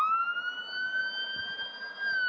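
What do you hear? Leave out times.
Dallas Fire-Rescue siren wailing.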